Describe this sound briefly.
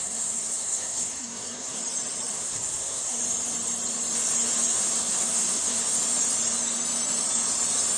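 N700-series Shinkansen trains.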